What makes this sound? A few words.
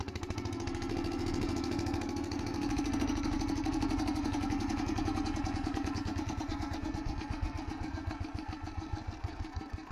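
diesel engine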